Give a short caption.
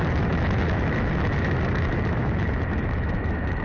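Quicksilver GT500 ultralight's engine running at high power under a heavy rush of wind on a wing-mounted camera during the takeoff roll, with a steady whine on top.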